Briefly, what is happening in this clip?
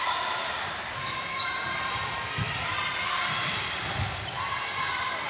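Volleyball rally in a gym: the ball is hit with a few dull thuds as players bump and set it, under echoing voices of players and spectators.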